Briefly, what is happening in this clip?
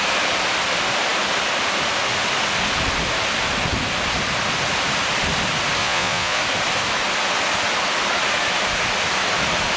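Storm floodwater rushing in a steady, loud torrent over paving and down steps.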